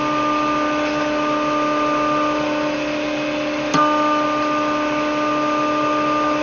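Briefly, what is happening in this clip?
Samix microwave oven running on medium-high and heating: a steady hum.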